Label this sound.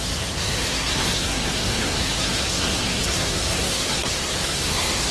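background noise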